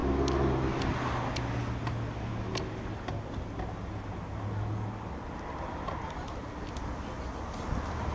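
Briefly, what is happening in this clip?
Steady city road-traffic noise.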